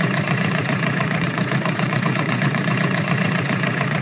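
Boat motor running steadily at trolling speed, a low even hum.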